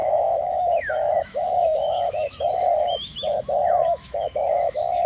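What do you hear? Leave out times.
Spotted dove cooing.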